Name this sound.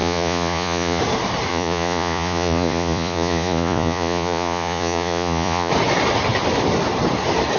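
toy train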